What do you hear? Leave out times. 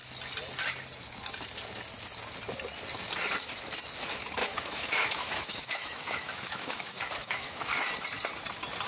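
Draft horses pulling a Pioneer Homesteader horse-drawn plow through dry, hard ground: hoof steps and irregular clinks and knocks of harness and metal.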